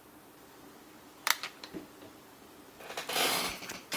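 A graphics card being handled and set down: a sharp click about a second in, a few light ticks, then a short crinkling rustle of the anti-static bag and a knock as the card is laid on it near the end.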